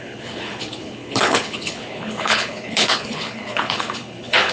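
A handful of short, light clatters and clinks of tableware being handled: a spoon, a bowl and plates moved on a table.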